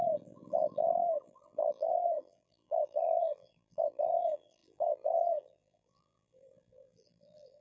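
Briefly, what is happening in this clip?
Spotted dove cooing.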